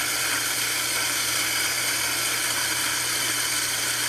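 Small electric flat-burr coffee mill of the Jericho type running at full speed as it grinds light-roast beans: a steady, even whir over a low motor hum. The owner suspects its direct-drive motor is a little underpowered for the load of the burrs.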